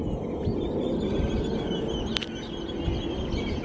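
Steady low outdoor rumble with faint bird chirps over it, and a single sharp click a little after two seconds.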